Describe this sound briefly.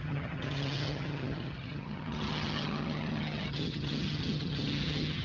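Jet aircraft flying over, mixed with anti-aircraft gunfire and explosions.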